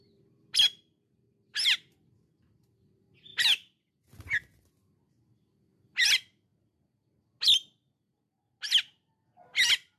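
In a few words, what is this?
myna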